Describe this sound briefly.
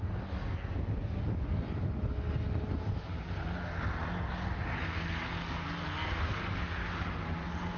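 Nissan Micra rally car's engine running hard under acceleration, its pitch climbing in long sweeps through the revs.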